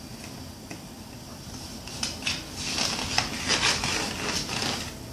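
Paper rustling as a picture book's pages are handled and turned, beginning about two seconds in and lasting about three seconds, with several sharper crackles of the page.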